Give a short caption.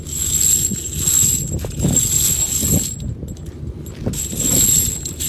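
Wire-cage nut gatherer rolling over gravelly dirt, the spent brass cartridge cases inside jingling and rattling against the wires with a bright metallic ring. It goes in two stretches.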